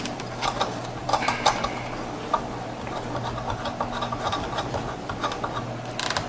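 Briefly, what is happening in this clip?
Small clicks, taps and scrapes of fingers handling a motherboard and hand-threading the CPU cooler's mounting screws.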